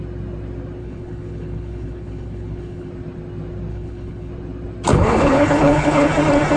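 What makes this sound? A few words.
diesel engine starter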